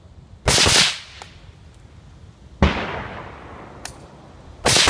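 Suppressed .223 AK-pattern rifle (WBP Jack Tac-556 with a Schultz-Larsen Venom OBT silencer) fired three times, about two seconds apart. Each shot is a sharp, loud report; the middle one trails off more slowly.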